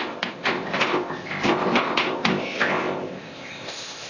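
A hammer striking the handle of a screwdriver to punch holes through the thin sheet-steel top of an office cabinet. It makes a series of sharp, irregular metallic knocks over the first three seconds or so, and the sound is quieter near the end.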